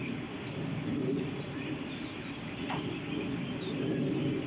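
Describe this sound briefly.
Outdoor background noise with faint bird chirps throughout.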